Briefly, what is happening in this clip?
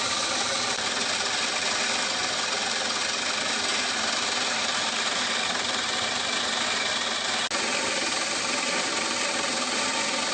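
CNC milling machine's spindle and end mill cutting a clear plastic block, a steady machining noise with a high tone running through it. This is a finishing pass cleaning up the first rough cut.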